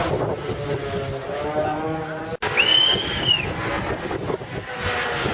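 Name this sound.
rally car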